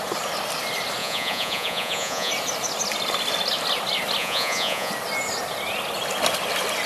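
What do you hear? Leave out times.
Songbirds chirping and trilling over a steady rushing background noise.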